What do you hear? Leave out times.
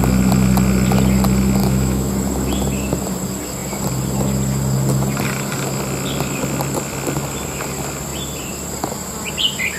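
Red-whiskered bulbuls giving short, scattered chirps over a steady high insect drone.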